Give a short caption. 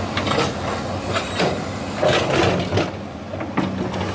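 Diesel hydraulic excavators running with a steady engine drone, with irregular scraping and clattering as a steel bucket digs into gravelly sand and rocks.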